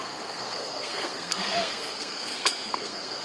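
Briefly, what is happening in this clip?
Steady, high-pitched drone of an insect chorus, with scattered clicks and brief faint chirps over it.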